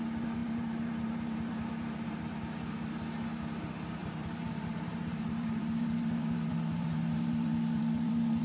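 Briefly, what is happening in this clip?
Fiber cement board making machine running.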